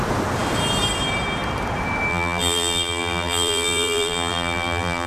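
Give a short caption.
Railcar mover's engine running steadily as it works along street track, with a steady high tone sounding on and off.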